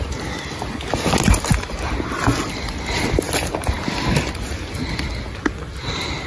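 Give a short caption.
Hands pulling dry grass and leaf litter away from old glass telegraph insulators, giving scattered rustles and a few short clicks and knocks.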